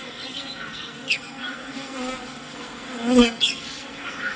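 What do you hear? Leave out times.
Honeybees buzzing around the hive entrance, a steady hum, with birds chirping and calling throughout.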